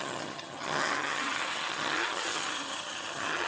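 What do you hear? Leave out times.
V8 hot rod pulling tractor's engine idling.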